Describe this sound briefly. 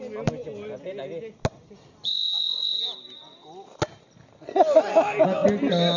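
Volleyball being struck by hand during a rally.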